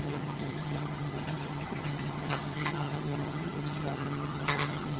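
Small restaurant's background sound: a steady low hum under faint voices, with a few light clicks like utensils or dishes, the sharpest one near the end.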